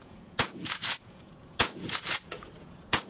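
An H&R/NEF Pardner Pump Protector 12-gauge pump-action shotgun firing 00 buckshot: three shots about a second and a quarter apart. Between them comes the clack-clack of the pump being racked to chamber the next shell.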